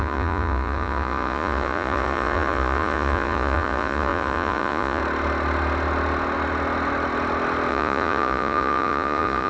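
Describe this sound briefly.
Go-kart engine running as the kart laps the track.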